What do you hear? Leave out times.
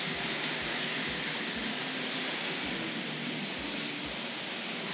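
Vintage three-rail 00-gauge model trains running on the layout: a steady whirring hiss of motors and wheels on track, with irregular soft knocks. Running smoothly, "fairly well behaved".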